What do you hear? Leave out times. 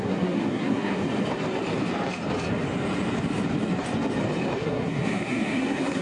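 Locomotive-hauled passenger coaches rolling past close by as the train pulls out, with a steady loud rumble of wheels on rail.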